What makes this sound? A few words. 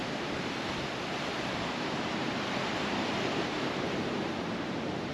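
ocean waves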